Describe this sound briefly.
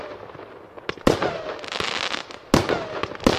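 A 30-shot aerial repeater cake firing.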